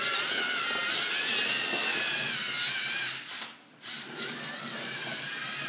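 LEGO Mindstorms robot's electric drive motors whining as it drives and turns in circles, the pitch wavering with speed. The whine cuts out briefly about three and a half seconds in, then starts again.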